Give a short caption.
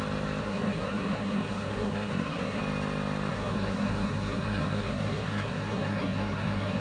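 2006 Honda Ruckus scooter's 49 cc four-stroke single-cylinder engine running steadily through its loud exhaust while riding.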